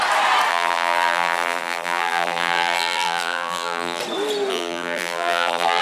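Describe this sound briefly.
A basketball bouncing on a gym floor among the many voices of players and crowd in a large echoing hall.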